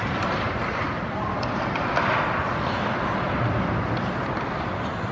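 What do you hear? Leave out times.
Ice hockey play on the rink: skate blades scraping and swishing on the ice, with a few sharp clacks of sticks and puck scattered through it.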